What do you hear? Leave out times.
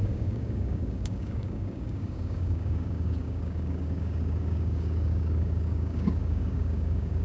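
Road and engine noise heard inside a moving car.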